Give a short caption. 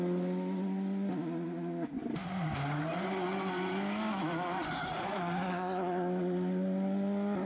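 Volkswagen Polo GTI R5 rally car's turbocharged 1.6-litre four-cylinder engine revving hard at full throttle, its pitch climbing and dropping as it changes gear through the corners, with sharp cracks when the throttle lifts. It is heard on several separate passes.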